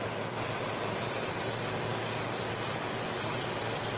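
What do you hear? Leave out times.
Gas blowtorch flame burning steadily against a lead-filled car-body seam, melting out the lead filler.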